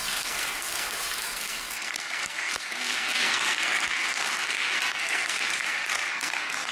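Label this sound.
audience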